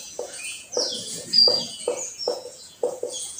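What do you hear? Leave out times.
Small birds chirping faintly, many short falling high chirps, over the short scratchy strokes of a marker writing on a whiteboard.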